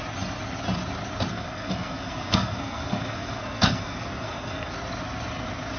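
Dump truck's diesel engine running steadily while the truck sits bogged in a wet, muddy hole. Two sharp knocks are heard, about two and a half and four seconds in.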